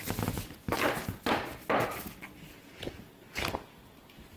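Sticker sheets and their packaging being handled: rustling, with sharp knocks about a half and one and a half seconds in, then a few fainter taps.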